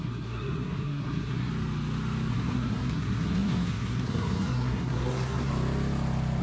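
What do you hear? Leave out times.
Off-road vehicle engines running steadily in mud.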